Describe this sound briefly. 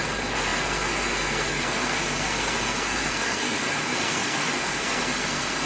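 Machinery of a roller line running: loud, steady noise of motors and cooling fans with a thin steady whine high up.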